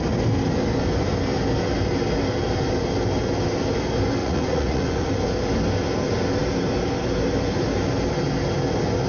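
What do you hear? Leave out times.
Steady hum and rumble of a Metro-North M7 electric railcar, heard from inside its small restroom.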